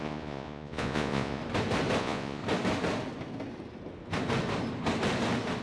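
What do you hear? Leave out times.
Mixed freight train of tank cars, boxcars and autorack cars rolling past, loud, its wheels clacking in a steady rhythm over the track.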